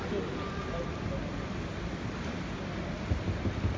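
Steady low rumble and rushing water of a motor boat on the sea, with wind on the microphone; a few low thumps near the end.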